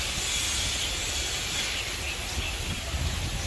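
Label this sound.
wind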